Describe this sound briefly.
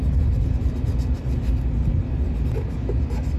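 Cotton swab scrubbing flux residue off solder joints on a circuit board.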